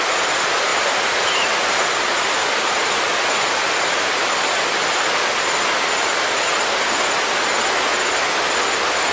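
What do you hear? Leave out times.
Dense, steady hiss of forest ambience.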